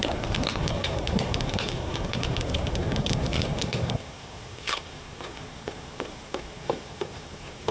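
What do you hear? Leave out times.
Wood campfire crackling and popping in quick irregular snaps.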